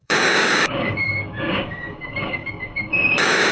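Old television static: two loud bursts of hiss, one near the start and one near the end, with quieter crackly hiss and faint wavering whistle tones between them, as of a set tuning in.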